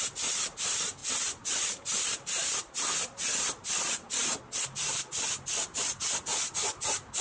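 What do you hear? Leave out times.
Gravity-feed paint spray gun hissing in short trigger bursts as it sprays paint.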